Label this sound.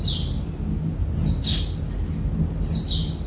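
knife scraping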